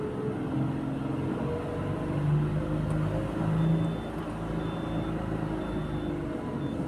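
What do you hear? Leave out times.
Laden dump truck's diesel engine running, heard from inside the cab as it drives along a quarry track.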